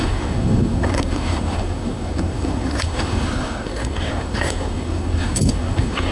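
Scissors cutting through fabric: a few quiet, separate snips spread out, trimming a narrow border around a patchwork tag.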